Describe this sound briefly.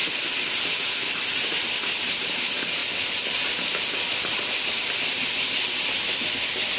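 Automatic bottle-cap assembly machinery running: a steady, even hiss with a thin high whine held throughout.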